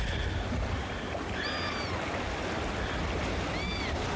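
Sea swell washing and foaming around the boulders of a rock breakwall, a steady rushing of water. Short high calls cut through it twice, about halfway in and near the end.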